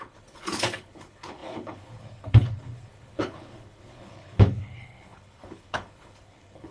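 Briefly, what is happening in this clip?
Melting sugar bubbling in a small saucepan on the hob while it caramelises, in irregular spluttering spurts of crackle, with a few sharp pops.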